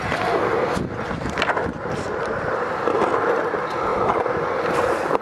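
Skateboard wheels rolling over concrete under a frying-pan deck: a steady rolling rumble with a constant hum, broken by a few sharp clicks.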